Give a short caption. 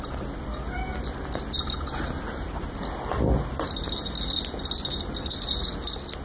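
Crickets chirping in quick, uneven pulses that run without a break.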